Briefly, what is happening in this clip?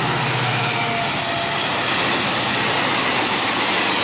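An approaching diesel-hauled passenger train grows steadily louder.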